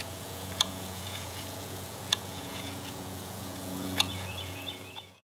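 Steak knife and carving fork clicking against a plate while slicing a grilled steak: a few sharp, separate clicks over a steady low hum, which cuts off suddenly near the end.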